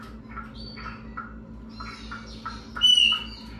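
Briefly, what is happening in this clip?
Chopi blackbird (pássaro-preto) singing.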